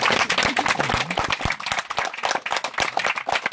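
Small audience applauding, with one person clapping loudly close to the microphone at about four claps a second over the general patter.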